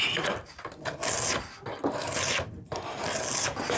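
Drawknife pulled in repeated strokes along a wooden blank clamped in a shaving horse, peeling off shavings to flatten one face of the blank. About five separate scraping strokes, each under a second long.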